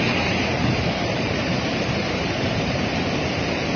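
A large waterfall swollen with brown floodwater, giving a steady, unbroken rush of falling water.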